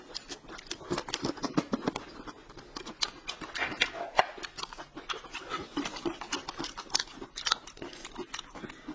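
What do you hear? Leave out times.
Close-miked eating sounds: chewing, smacking and small clicks of mouths and hands on thin pancake wraps rolled around meat, with a few brief muffled murmurs.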